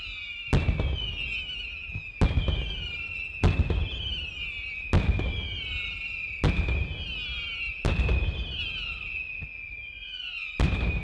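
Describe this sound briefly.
Fireworks single shots with whistling tails going off in a steady string.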